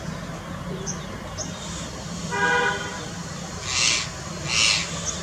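Rose-ringed parakeets giving two harsh screeches, about three and a half and four and a half seconds in, with a few faint short chirps. A short steady-pitched hoot-like tone sounds a little before them, over a steady low background rumble.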